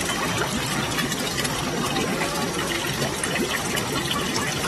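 Water trickling and bubbling steadily.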